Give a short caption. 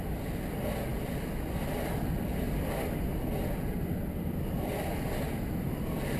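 Steady road and engine noise of a car driving at speed, heard from inside the cabin, with a low rumble from the tyres.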